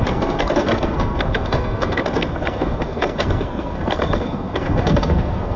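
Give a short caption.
Marti rental electric scooter being ridden over paving: the frame and wheels rattle and click over bumps against a low rumble.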